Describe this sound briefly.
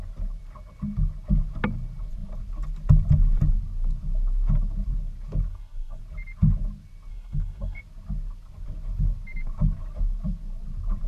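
Fishing boat under way: a low, uneven rumble of motor and water that swells and dips, with a faint steady hum over it and scattered small knocks.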